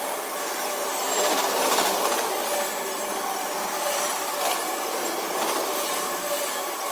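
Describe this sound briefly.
Empty intermodal well cars of a freight train rolling past close by: a steady sound of wheels on rail with a thin wheel squeal and a few clunks from the cars.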